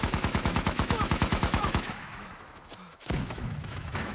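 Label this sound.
machine gun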